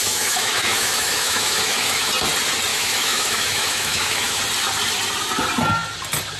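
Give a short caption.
Marinated roast beef joint sizzling and spattering in hot oil in a stainless steel pot, a steady loud frying hiss with scattered crackles and pops; the heavy spatter comes from the wet lemon marinade on the meat.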